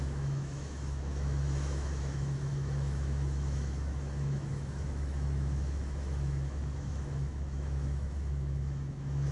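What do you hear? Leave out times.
Passenger ferry under way: its engines drone steadily with a low hum, over the rush of water along the hull and wind on the microphone.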